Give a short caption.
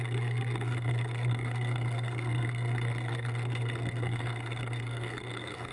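Motorcycle engine running at a steady cruise, a low even drone.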